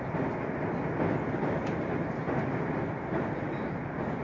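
Kintetsu Hinotori limited express running at speed over a steel truss bridge, heard inside the carriage: a steady rumble of wheels and car body with a few faint clicks.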